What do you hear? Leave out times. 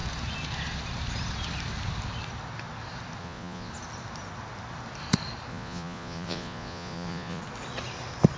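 Open-field ambience.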